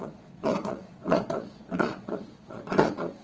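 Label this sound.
scissors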